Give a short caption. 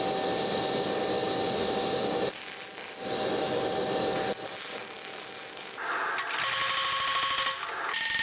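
Metalworking sounds in quick succession.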